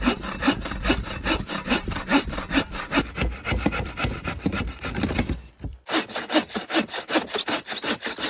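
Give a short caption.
Cracking and crunching as dead standing trees are pushed over and broken.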